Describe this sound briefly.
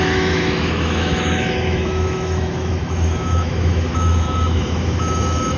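Skid-steer engine running steadily under load while a Cat SR318 snow blower attachment churns and throws snow.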